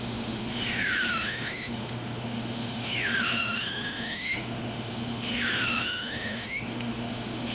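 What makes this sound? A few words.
nail drill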